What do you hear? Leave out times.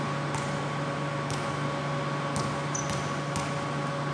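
A steady mechanical hum with a constant low tone and fainter higher tones, with scattered short knocks that fit a basketball bouncing on a concrete court.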